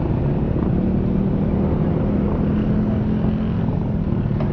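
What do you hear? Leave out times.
Motorcycle running at a steady cruising speed, its engine a low even drone under a heavy rush of wind noise on the microphone.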